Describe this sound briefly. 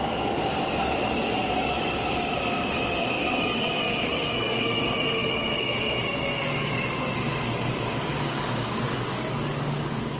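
Kintetsu 80000 series Hinotori limited express pulling into an underground station platform.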